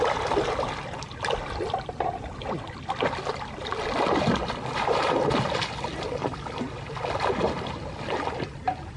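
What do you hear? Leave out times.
Water sloshing and splashing as a person wades waist-deep through a pond, pushing a floating metal cooking pot.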